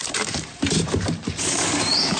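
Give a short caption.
Caged wild-caught songbirds, white-rumped shamas and magpie-robins, fluttering and scrabbling in their cages, with many sharp clicks and knocks from the cage.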